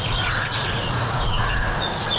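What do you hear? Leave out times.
Birds calling and chirping over and over.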